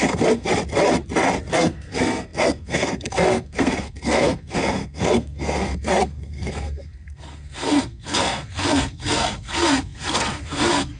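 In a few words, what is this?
buck saw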